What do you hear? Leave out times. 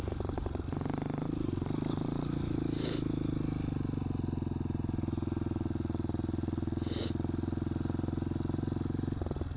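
Honda CRF230F dirt bike's air-cooled single-cylinder four-stroke engine running while riding.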